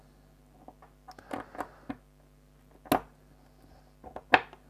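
Small metal parts of a bike-lock cylinder clicking and clacking as they are fitted together by hand: a quick cluster of light clicks, then two sharper clicks about three and four and a half seconds in.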